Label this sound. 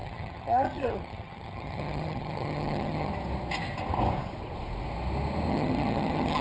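garbage truck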